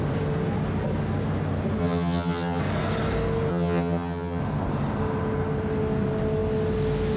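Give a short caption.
Amphibious excavator's diesel engine running steadily, with a whine over it that comes and goes.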